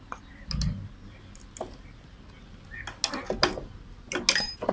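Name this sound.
sickle-bar mower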